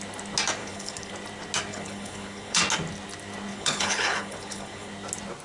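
Metal spoon stirring in a stone-coated frying pan of chicken and vegetables in tomato sauce, clinking against the pan a few times, loudest about two and a half seconds in, with a short rattle of scrapes around four seconds, over a faint steady hum.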